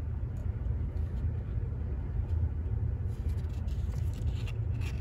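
A steady low rumble of background noise, with faint soft rustles of glossy trading cards being slid off a pack stack and handled, mostly from about two and a half seconds in to near the end.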